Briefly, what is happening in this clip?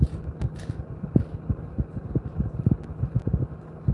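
A dog chewing a treat.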